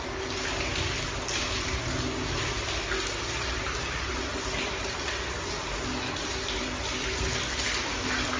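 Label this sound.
running water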